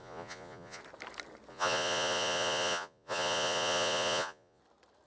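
ICS G33 airsoft electric rifle firing two full-auto bursts of just over a second each, with a short break between them. Each burst is an even, rapid rattle of shots.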